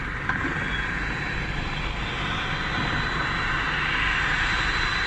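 Road vehicle noise: a steady rushing sound of engine and tyres over a low rumble, growing gradually louder.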